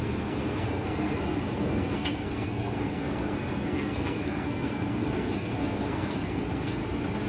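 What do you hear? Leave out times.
MTR Kwun Tong Line metro train running, heard from inside the carriage: a steady rumble with a faint, thin motor whine that holds throughout.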